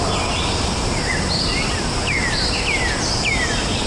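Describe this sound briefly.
Forest ambience.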